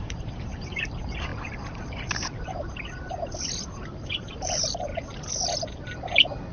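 Birds calling: scattered short, high chirps, with a run of short, lower notes in the middle and a louder cluster of chirps near the end.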